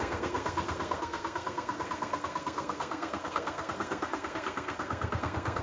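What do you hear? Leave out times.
A VST power tiller's single-cylinder diesel engine running steadily with a fast, even chug.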